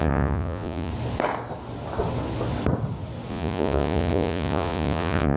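Aerial firework shells bursting: four sharp booms spaced one to two and a half seconds apart, with a few fainter pops between them, over a low steady hum.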